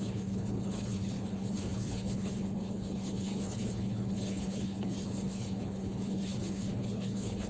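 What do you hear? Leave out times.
Hands rubbing and scrubbing whole lemons with coarse white grains in a glass bowl, a continuous gritty rubbing over a steady low hum.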